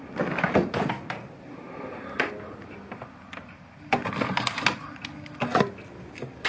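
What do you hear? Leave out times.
Rummaging in a freezer: plastic drawer and frozen packets knocking, clicking and rustling in scattered short bursts.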